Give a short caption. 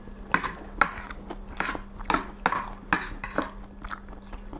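Two people slurping and chewing instant noodles.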